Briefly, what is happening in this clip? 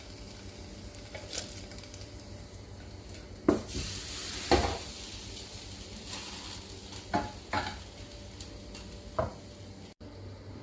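Cooked shell pasta being scraped out of a stainless steel pot into a terracotta dish with a spoon: soft stirring and sliding sounds, with repeated clinks and knocks of the spoon and pot rim against the dish over a steady hiss.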